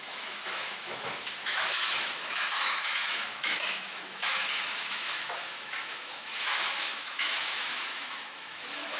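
Small irregular clicks, taps and rustles of hands working a piece of material with a small metal hand tool at a sewing machine table, with a sharp click about three and a half seconds in.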